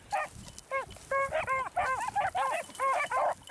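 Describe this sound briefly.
Beagles giving tongue as they trail a rabbit by scent.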